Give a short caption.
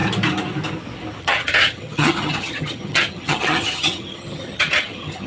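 Irregular clinks and clatter of dishes and metal kitchenware.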